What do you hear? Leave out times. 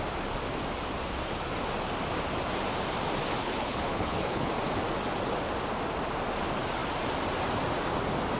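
Sea surf breaking and washing up on a sandy beach: a steady rushing noise that rises and falls slightly with the waves.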